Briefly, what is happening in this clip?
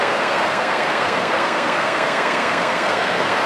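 Lava Falls, a large whitewater rapid on the Colorado River, rushing steadily as an even, unbroken wash of water noise.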